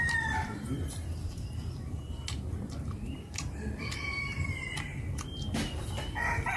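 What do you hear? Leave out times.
Rooster crowing repeatedly.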